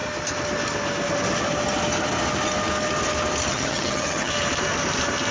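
Steam-powered sawmill running: a steady mechanical din with a constant whine over it and a couple of light knocks.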